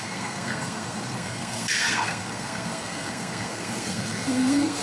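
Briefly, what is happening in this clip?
Metal spatula and tongs clinking and scraping against a wok while stirring sliced bell peppers.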